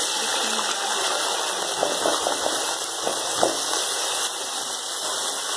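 Sliced onions hitting hot oil in an aluminium karahi and frying with a sudden, steady sizzle that starts just after the beginning. A few light knocks of the wooden spoon come about one and a half to three and a half seconds in as the onions are stirred.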